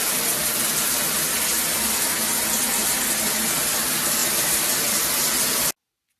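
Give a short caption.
Selectronic electric shower switched on.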